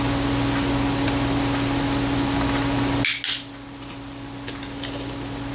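Two sharp metal clicks close together a little past halfway, then a few faint ticks, as a small steel pin and tweezers are worked against the camera's lever and chassis. A steady low hum runs underneath and cuts out at the clicks.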